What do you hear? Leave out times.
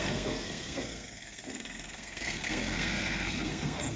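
A motor vehicle's engine running at idle.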